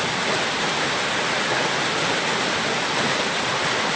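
Steady, even hiss with no distinct events: the recording's background noise.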